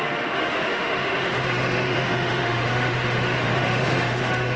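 Semi-truck's diesel engine running, heard inside the cab as a steady mechanical hum. A low steady drone joins about one and a half seconds in.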